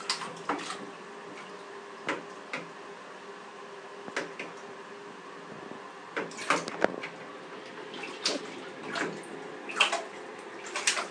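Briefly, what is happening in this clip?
A baby splashing bath water with her hands in a plastic infant tub: irregular slaps and splashes, sometimes several in quick succession.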